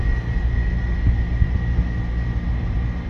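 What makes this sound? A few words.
rumble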